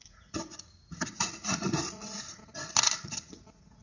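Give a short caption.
Thin floor panel crackling and creaking as a finger presses down on it near its edge, in several bursts.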